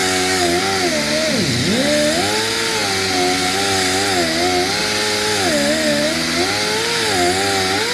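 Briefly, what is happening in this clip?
Pneumatic grinder with a backing-pad disc cross-cut grinding paint off a sheet-metal panel.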